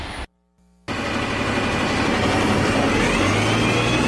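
Street sound with a motor vehicle running, after a brief gap of silence about half a second in; the engine note climbs and grows louder from about three seconds in.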